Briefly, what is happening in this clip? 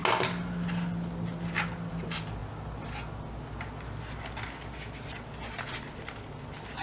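Paper strips and cardboard being handled and pressed together.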